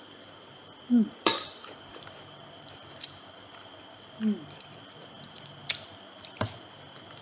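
Close-up eating sounds: chewing with wet, drip-like mouth smacks every few seconds and a few sharp clicks, over a faint steady high hum.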